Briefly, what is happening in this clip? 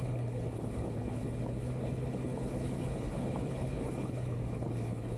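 Wind rushing over the microphone with road noise from a Yamaha Xmax scooter riding at speed.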